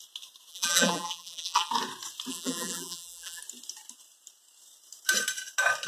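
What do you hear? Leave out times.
Metal spoon knocking and scraping against the rim and sides of an aluminium pot as fried pumpkin fritters are lifted out of the oil, in several separate bouts of clatter.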